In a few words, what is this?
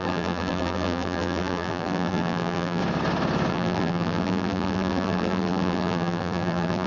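boat engine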